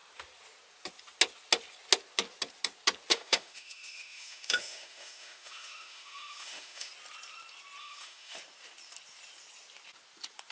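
A hoe blade chopping into hard-packed earth: a quick run of about ten sharp knocks at roughly three a second, then one heavier knock. Faint short bird chirps follow.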